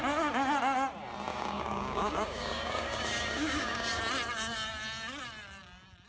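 Several radio-controlled racing boats' small engines whining at high revs, the pitch wavering and gliding up and down as the boats pass. The sound fades out about five and a half seconds in.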